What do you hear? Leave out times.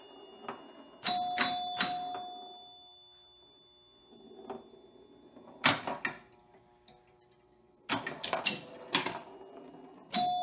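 Gottlieb Card Whiz electromechanical pinball machine in play: several bursts of scoring chimes ringing amid rapid mechanical clicks, with quieter lulls between them.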